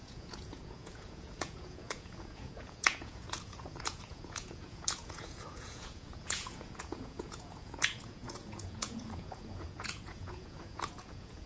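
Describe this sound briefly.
Close-up eating sounds: a person chewing with the mouth open, with many irregular wet clicks and smacks of the lips and tongue, as chicken, egg and gravy rice are eaten by hand.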